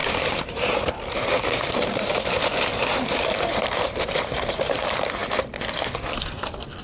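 Dry corn husks crinkling and crackling as they are packed and pressed down by hand into a pot of hot water to soak and soften for tamales. The crackling is dense and irregular and thins out near the end.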